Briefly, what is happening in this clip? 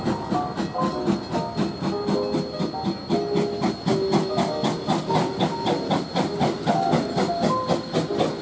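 Coal-fired narrow-gauge steam locomotive RGS 20 passing slowly with its passenger cars.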